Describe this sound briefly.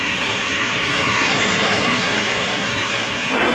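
A large flock of starlings makes a dense, steady rushing noise of massed calls and wings.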